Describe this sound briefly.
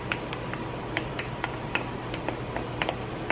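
A wooden stirrer tapping and clinking against the inside of a glass mug of hot coffee as it is stirred.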